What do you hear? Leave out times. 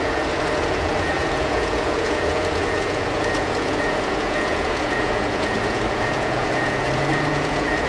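G scale model freight train rolling past on garden-railway track. Its many cars' wheels make a steady rolling rumble on the rails, with a thin high whine above it.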